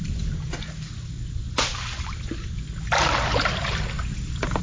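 Water sloshing and splashing, with a short splash about three seconds in, over a steady low rumble.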